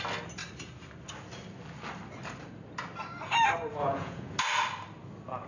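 Wrenches clinking and knocking on a rusty steel boat-trailer frame while its bolts are undone. About three quarters of the way through there are short squeaky pitched glides, then a sharp metal clang that rings briefly.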